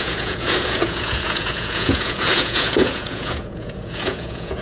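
Thin white wrapping paper rustling and crinkling as it is pulled off a pair of new shoes. The sharpest crackles come about three seconds in, then it quiets.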